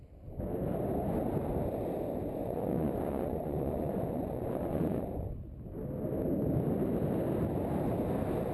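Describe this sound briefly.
Loud wind noise buffeting an action camera's microphone in the airflow of a tandem paraglider in flight.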